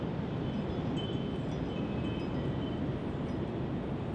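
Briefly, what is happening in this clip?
Strong wind of about 25 mph rushing through trees and hitting the microphone as a steady loud rush, with a few faint high tones now and then.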